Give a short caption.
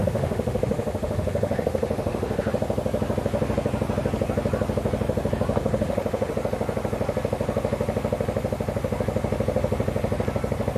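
An engine running steadily at a constant speed, with an even, fast pulse and no change in pitch.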